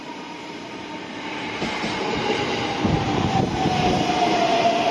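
JR East E129 series electric multiple unit pulling into the platform, growing louder as it comes alongside. Its traction motors give a whine that falls slowly in pitch as the train slows, over the rumble of wheels on the rails with a few heavy low thuds.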